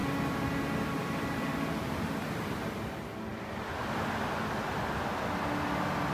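Steady rushing roar of the Chaudière Falls' water, dipping briefly about halfway through before coming back up.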